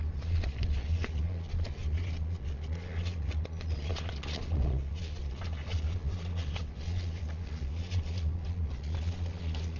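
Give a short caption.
Close handling noise.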